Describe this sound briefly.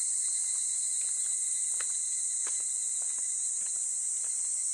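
Steady, loud, high-pitched insect chorus in woodland, with faint footsteps on stone steps.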